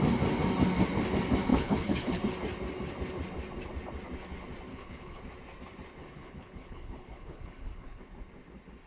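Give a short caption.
A freight train running past, its wagon wheels clicking rapidly over the rail joints, the sound fading steadily as the train moves away.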